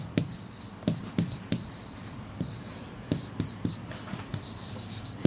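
A marker writing on a board: a string of short taps and scratchy strokes as a word is written out, then underlined, with an arrow drawn beneath it.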